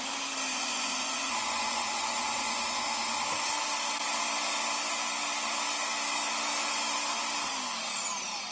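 Milwaukee deep-cut portable band saw, mounted vertically in a bench table and run from a foot pedal, whining up to speed and cutting through a stainless steel tube. Its motor runs steadily under the cut, then spins down with a falling whine near the end.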